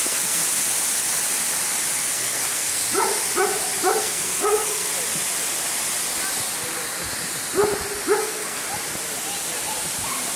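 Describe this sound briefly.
Steady rush of a waterfall.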